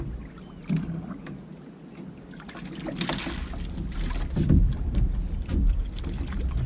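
Water lapping against a small open boat's hull, with irregular knocks and clatter as fish and fishing gear are handled on deck, and a louder splashy rush about three seconds in.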